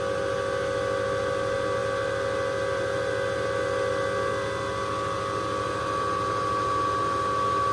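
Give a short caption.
Antminer S9j bitcoin mining rig's cooling fans, together with its power supply's fan, running at full startup speed: a steady rush of air with a constant whine on top.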